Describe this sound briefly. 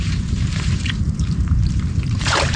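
Footsteps and rustling as a person pushes through tall grass and leafy bushes: a scatter of short crackles and snaps of stems and leaves.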